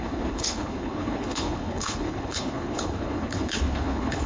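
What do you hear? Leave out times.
A metal spoon clinking and tapping against a plastic bowl of pani as it is stirred: about a dozen sharp, separate clicks at irregular intervals.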